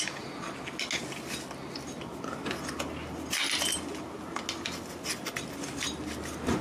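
Steel screwdriver clinking and scraping against a chrome Harley-Davidson pushrod tube and its collar as the tube is pried to reseat its seal: scattered sharp metal clicks, loudest in a cluster about three and a half seconds in.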